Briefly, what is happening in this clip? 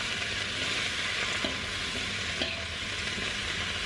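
Stir-frying in a metal wok: a steady sizzle of hot oil with a metal spatula repeatedly scraping and clacking against the pan.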